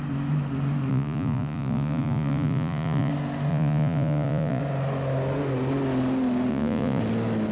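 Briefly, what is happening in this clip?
Semi truck's diesel engine running under full load as it pulls a weight-transfer sled.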